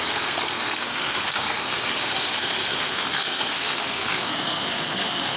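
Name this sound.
falling water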